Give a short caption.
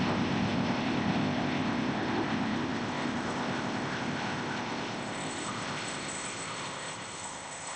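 A passenger train hauled by an electric locomotive rumbles in along the platform.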